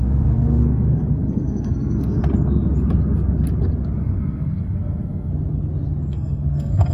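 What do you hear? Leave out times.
A boat motor running with a steady low rumble. A few light clicks and short high chirps sound over it.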